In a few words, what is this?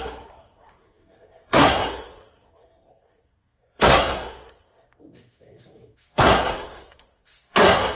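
pistol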